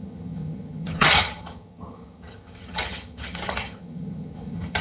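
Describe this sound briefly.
Spring-powered toy Nerf blaster being primed and fired: a series of sharp plastic clacks and pops.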